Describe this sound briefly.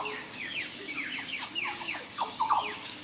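Tropical bird chorus with the yellow oriole among many other species: dense overlapping chirps and quick falling whistles.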